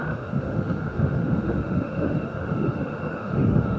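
Honda CG 150 Fan motorcycle's single-cylinder engine running steadily while riding over a dirt road, with wind rumbling on the microphone.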